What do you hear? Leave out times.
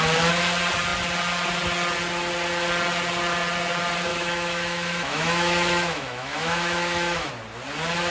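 Electric hovercraft's ducted propeller fan running at full throttle, a steady pitched hum.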